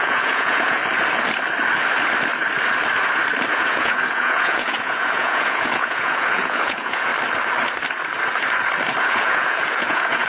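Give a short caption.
Live-steam Roundhouse Millie model locomotive running on garden railway track: a steady hiss of steam with rapid clicking and clatter.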